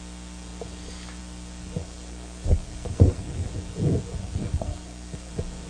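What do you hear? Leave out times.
Handling noise from a desk microphone being gripped and adjusted on its stand: a few soft thumps.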